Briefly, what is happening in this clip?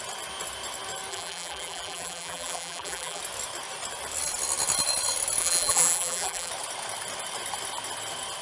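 Electric hand mixer running steadily, its beaters whipping egg whites in a glass bowl, along with a wire whisk beating egg yolks against a glass bowl.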